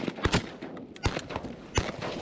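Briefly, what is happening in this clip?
A volley of shotgun fire from several hunters' semi-automatic shotguns, many overlapping shots in rapid succession.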